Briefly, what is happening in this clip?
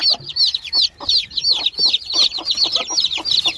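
A brood of newly hatched chicks peeping rapidly and without a break, a dense chorus of high cheeps.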